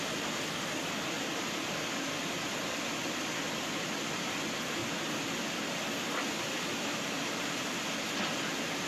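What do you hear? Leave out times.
JCB 3DX backhoe loader's diesel engine running steadily while the backhoe arm digs.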